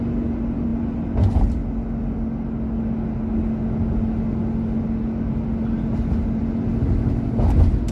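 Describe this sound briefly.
Car cabin noise while driving.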